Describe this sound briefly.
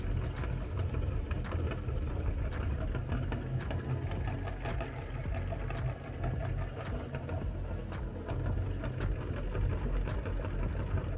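Aluminium meat grinder running steadily, its auger crunching colourful cookies into crumbs: a low machine hum with a dense crackle of small clicks.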